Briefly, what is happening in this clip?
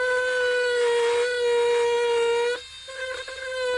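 Oscillating multi-tool (vibration cutter) plunge-cutting notches into the soft, rubbery plastic of a bumper: a loud, steady high-pitched whine whose pitch sags slightly under load.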